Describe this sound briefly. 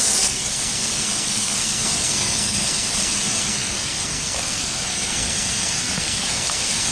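Steam locomotive standing at a platform, hissing steam.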